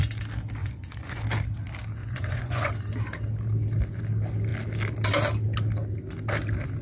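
A thin plastic bag crinkling while a steel ladle scoops and pours mắm broth in a pot, with a few sharp knocks, the loudest about two thirds of the way in and near the end. A low steady hum runs underneath.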